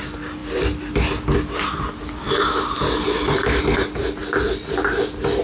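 Handheld whiteboard eraser rubbing across a whiteboard in a series of irregular wiping strokes.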